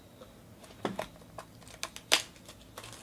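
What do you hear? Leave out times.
Foil and plastic wrapping of a trading-card pack crinkling and tearing as it is unwrapped by hand, in scattered crackles with short pauses between.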